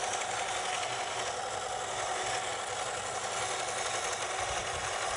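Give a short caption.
Inland DB-100 coral band saw running steadily, its thin blade rasping through dead coral skeleton as the piece is fed into it under the water drip feed.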